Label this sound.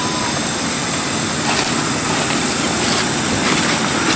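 leaf rustle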